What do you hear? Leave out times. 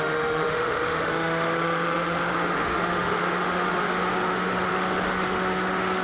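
Vintage West Bend two-stroke kart engine running hard under throttle, heard onboard.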